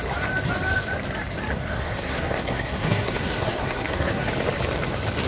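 Fish curry bubbling steadily in a karai over the fire, a constant wet simmering noise that starts abruptly a moment in.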